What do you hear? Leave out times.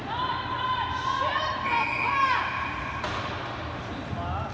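Indistinct shouting and calling voices at an ice hockey game, with scattered knocks and thuds of sticks and puck on the ice and boards.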